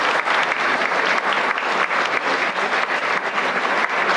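Audience applauding in a hall: many people clapping steadily.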